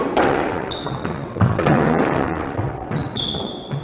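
Squash ball being struck and rebounding off the court walls: several sharp echoing smacks spread over a few seconds, with short squeaks of shoes on the wooden floor between them.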